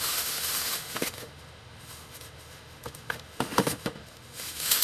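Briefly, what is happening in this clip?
Tissue paper rustling and crinkling as it is unfolded and pulled open by hand.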